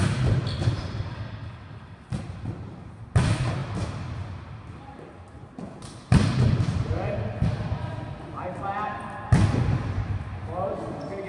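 Volleyballs being spiked in a large gym hall, each hit a sharp, echoing smack: four loud ones about three seconds apart and a lighter one between the first two.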